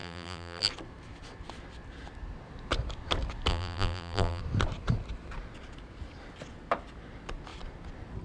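Rubber door weatherstripping being pressed and tapped by hand onto the body flange around the door opening of a 1995 GMC Suburban: a run of irregular soft thumps and clicks, busiest between about two and a half and five seconds in.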